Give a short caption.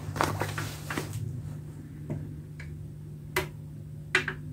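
Garrard SP25 Mk III turntable's automatic mechanism clicking and clunking as the tonearm lifts off its rest and swings in toward the record, over a low steady hum.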